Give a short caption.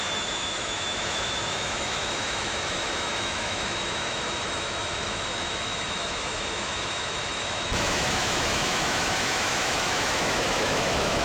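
Three jet engines on a jet-powered semi truck running steadily with a high turbine whine.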